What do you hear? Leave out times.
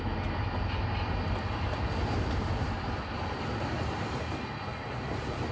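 HO-scale model train passing.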